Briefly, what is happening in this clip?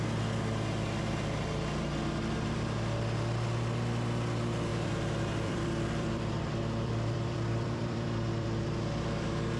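Lawn mower engine running steadily at an even speed.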